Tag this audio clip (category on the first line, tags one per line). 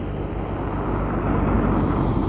Sound effects > Vehicles
car
vehicle